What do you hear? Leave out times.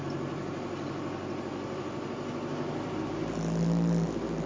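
Jeep engine running as it drives along a muddy trail, heard from inside the cabin.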